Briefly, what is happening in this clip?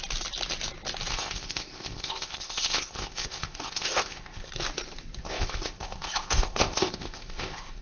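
Plastic wrap around a stack of trading cards being torn open and crinkled by gloved hands. Several light clicks and taps from handling the box and cards come first.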